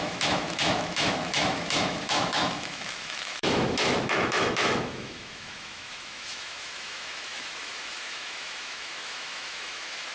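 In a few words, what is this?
hammer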